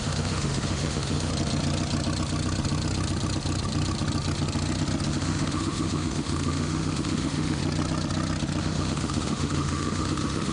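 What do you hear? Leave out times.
Datsun A12 1.2-litre four-cylinder petrol engine running with the bonnet open.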